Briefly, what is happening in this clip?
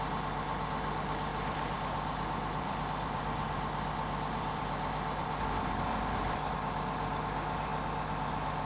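Heavy truck's diesel engine running steadily as it slowly moves a multi-axle trailer loaded with a precast concrete bridge girder, with a couple of short knocks and brief hisses along the way.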